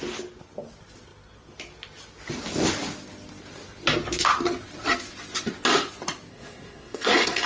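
Red plastic swing seat being handled and clipped onto an indoor rope swing: scattered rustles and knocks, with a sharp click about five and a half seconds in.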